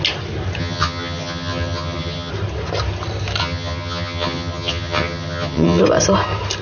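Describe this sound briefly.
Close-up eating sounds of a person chewing food taken by hand, with many small, scattered mouth clicks and smacks over a low steady hum.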